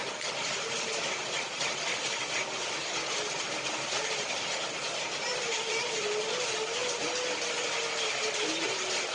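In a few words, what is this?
mechanical hum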